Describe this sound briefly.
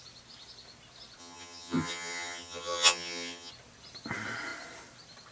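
Metal handling noises at a bench vise: a few sharp clicks and clunks.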